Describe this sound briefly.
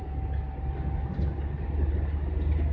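GAZelle van driving at highway speed, heard from inside the cab.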